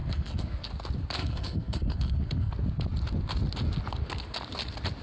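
Hurried footsteps crunching on railway track ballast, an irregular run of gravel crunches several a second with low thuds underneath.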